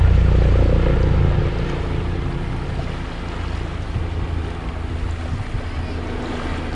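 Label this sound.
helicopter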